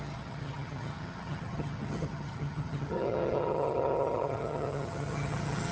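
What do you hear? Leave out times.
A Metro-North push-pull commuter train passes close by, with the rumble of its GE P32AC-DM diesel locomotive.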